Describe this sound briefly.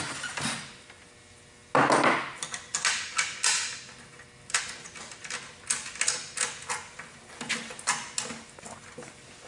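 Burner mounting bolts on a gas forge being fastened with a wrench: scattered metal clinks and knocks.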